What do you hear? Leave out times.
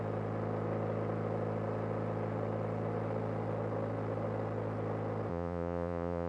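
BMW GS motorcycle engine running at a steady cruise, heard from the rider's seat with wind rushing past.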